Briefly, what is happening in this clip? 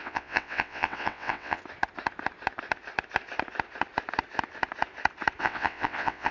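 A category 4 firework cake firing.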